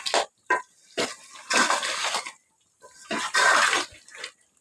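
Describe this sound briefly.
A long-handled spatula stirring and scraping thick mutton and fried-potato curry around a large aluminium pot, in four separate strokes with short pauses between, as the potatoes are sautéed into the mutton.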